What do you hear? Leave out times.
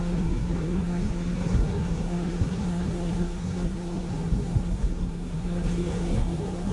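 Boat's engine running steadily under way, a constant even hum, with wind buffeting the microphone.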